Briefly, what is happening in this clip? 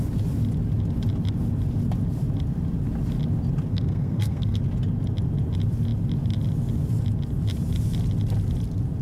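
Opel Astra coupe driving on a snowy gravel road, heard from inside the cabin: a steady low rumble of engine and tyre noise.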